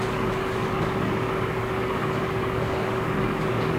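Steady mechanical hum: an even hiss with one constant pitched tone running underneath, with a few faint light ticks.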